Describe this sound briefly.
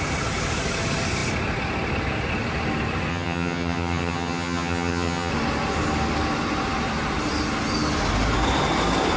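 Diesel train passing through a station.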